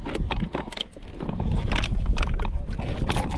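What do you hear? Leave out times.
A hooked blacktip shark being hauled up the side of a small outrigger boat: splashing and a run of sharp knocks against the hull.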